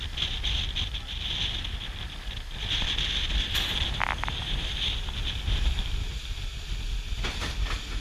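Steady low rumble and rush of a large riverboat cruising under way, with wind buffeting the microphone.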